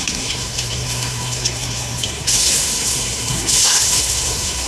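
Carrot and chana dal vadai patties sizzling in deep hot oil, a steady hiss with scattered crackles. The hiss swells about two and a half seconds in and again, loudest, near four seconds.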